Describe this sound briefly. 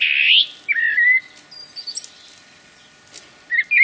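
Songbirds singing.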